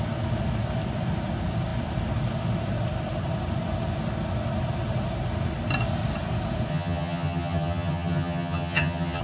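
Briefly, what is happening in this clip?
Steady hum of a kitchen range-hood fan over a gas stove.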